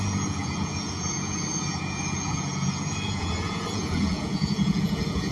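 ElDorado National Axess BRT transit bus's Cummins Westport L9N natural-gas engine and Voith D864.6 automatic transmission running, a steady low rumble heard from the rear of the cabin with the HVAC off.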